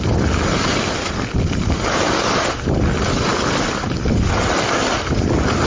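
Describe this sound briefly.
Skis carving turns on groomed snow.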